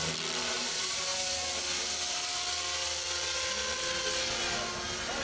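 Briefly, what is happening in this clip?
Radio-controlled model helicopter flying overhead, its motor and rotors making a steady whine with several tones sliding up and down in pitch as it manoeuvres.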